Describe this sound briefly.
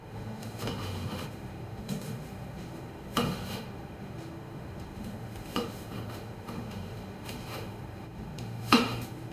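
A knife and cut pieces of shallot, garlic and kencur clicking against a stone mortar as they are cut and dropped in. There are about seven scattered sharp taps over a faint steady hum.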